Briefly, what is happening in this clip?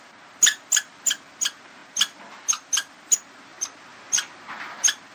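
Squirrel chirping.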